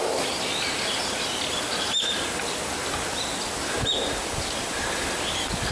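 Small birds chirping over a faint outdoor background. Two short, sharp high chirps stand out about one and a half and three and a half seconds in, with fainter chirps between them, and a few low thumps come near the end.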